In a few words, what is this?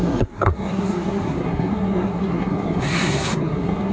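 air hose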